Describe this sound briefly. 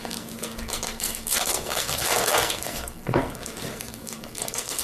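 Foil trading card packs being torn open and crinkled by hand, with faint repeated bursts of crinkling and tearing foil.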